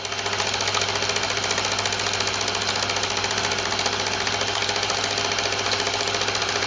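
Film projector running: a faint, rapid, steady mechanical clatter over a low hum.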